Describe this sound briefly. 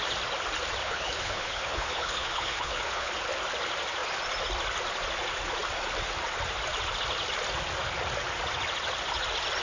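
Shallow stream running over gravel and stones: a steady rush and trickle of water.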